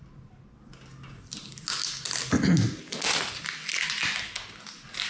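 Vinyl stencil and its paper backing crinkling and rustling as they are handled and rubbed down by hand, starting about a second in.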